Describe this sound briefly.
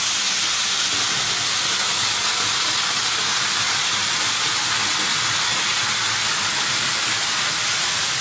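Märklin H0 model trains rolling on metal M-track.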